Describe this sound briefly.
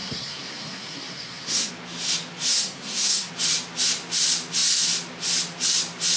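CO2 hissing through the gas line into a beer keg, starting suddenly just after the gas is opened.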